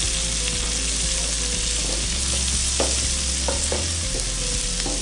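Minced garlic sizzling in foaming melted butter in a pan while a wooden spatula stirs it, with a few light knocks of the spatula against the pan.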